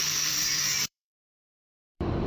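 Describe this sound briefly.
An angle grinder cutting steel pipe.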